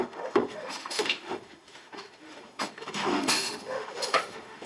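Repeated knocks and clanks of the steel rails and frame of a cattle crush as a horned bull shifts inside it, with a denser clattering stretch in the second half.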